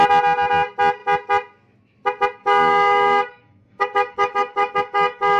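A pair of Denso snail horns on a Vespa Matic scooter, sounded from the handlebar horn button as a test of the new installation. First a quick run of short beeps, then a couple of taps and a longer blast about halfway, then another run of short beeps with a held blast near the end.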